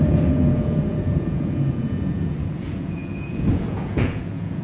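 Tatra KT8D5 articulated tram running on rails: a low rumble that gradually fades, with a short high squeal about three seconds in and two knocks shortly after.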